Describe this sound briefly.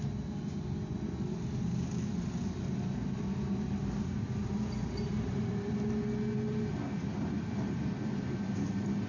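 Inside a BKM 321 trolleybus: a steady electrical hum from its equipment while it stands.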